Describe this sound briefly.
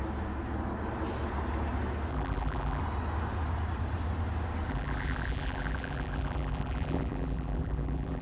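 Lead GE diesel locomotives of a BNSF double-stack intermodal train passing close by: a steady, loud rumble of engines with wheel-on-rail noise.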